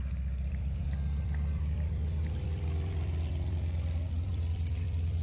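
Nine-cylinder radial engine of a North American T-6 Texan idling, a loud, steady low run. A fainter falling tone comes in about two seconds in and fades before the end.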